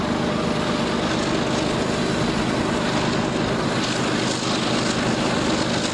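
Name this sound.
freight train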